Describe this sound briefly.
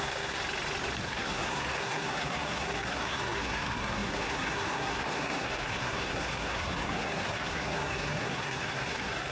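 The 1989 Mitsubishi Pajero's intercooled turbo-diesel engine idling steadily.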